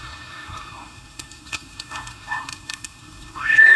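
A cat meowing: a drawn-out call at the start, then a much louder call near the end that slides down in pitch.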